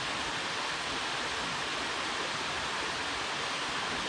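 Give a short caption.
Small waterfall and rocky forest stream, water falling and flowing in a steady, even rush of noise.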